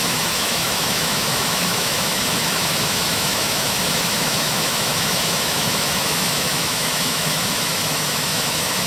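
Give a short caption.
Small forest stream flowing: a steady, even rush of water that neither rises nor falls.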